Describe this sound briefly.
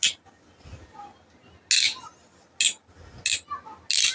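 Armed Shark Squidtrainer V4 balisong trainer being flipped.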